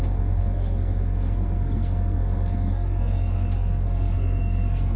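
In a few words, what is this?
rumble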